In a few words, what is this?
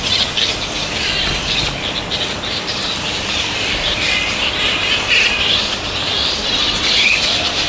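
flying fox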